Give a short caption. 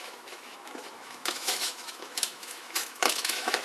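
Irregular crinkling and rustling of handled material, with many small sharp clicks scattered through it.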